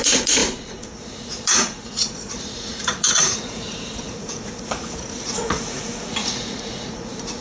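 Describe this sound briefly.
Metal utensil scraping and clicking against a stainless steel skillet while stirring a thick white sauce. Scattered taps.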